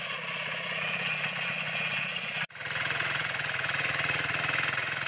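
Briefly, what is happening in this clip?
Small engine of a homemade tracked all-terrain vehicle running steadily as the vehicle drives.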